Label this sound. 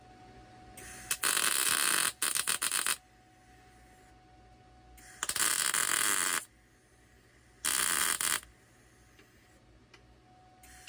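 welder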